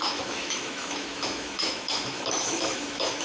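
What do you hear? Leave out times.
Felt-tip markers stirring fine salt in small glass jars: irregular light clicks and ticks of the marker tips against the glass, several at once, over a faint gritty rustle of salt.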